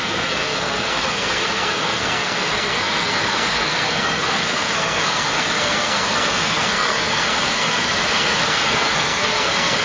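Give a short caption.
Firework ground fountains spraying sparks, a steady rushing hiss that grows slowly louder.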